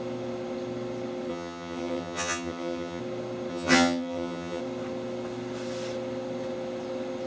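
Hydroxy (HHO) gas alone, without extra air, ignited inside a closed plastic tube: a single sharp pop about three and a half seconds in that drives the test piston out. A pair of faint clicks comes shortly before it, over a steady electrical hum.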